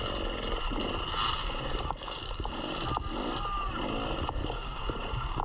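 Dirt bike engine running and revving as the bike picks its way up a rocky creek bed, with several sharp knocks as the wheels and suspension strike the rocks.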